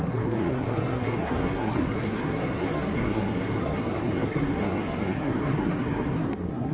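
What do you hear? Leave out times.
Steady in-cabin noise of a Boeing 777-300ER in cruise: the rush of airflow and its twin GE90 engines.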